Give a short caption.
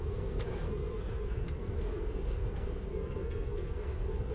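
Wind buffeting and road noise on a moving bicycle's camera.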